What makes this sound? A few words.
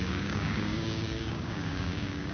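dirt bike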